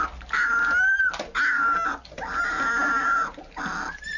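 Alaskan Malamute puppy howling: a run of about five long, high, steady-pitched calls one after another, the last a little higher.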